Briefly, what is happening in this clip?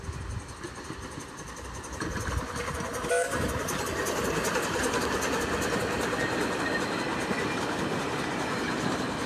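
A 1925 Krauss-built Liliput miniature steam locomotive (381 mm gauge) and its open coaches running past.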